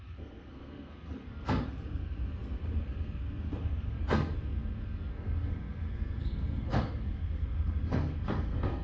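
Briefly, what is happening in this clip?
Hydraulic elevator running upward.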